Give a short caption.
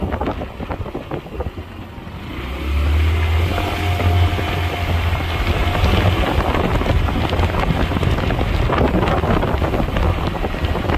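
X-Pro Tahiti 150 scooter's 150cc engine running under way as the scooter speeds up, with wind buffeting the microphone. The engine eases off briefly.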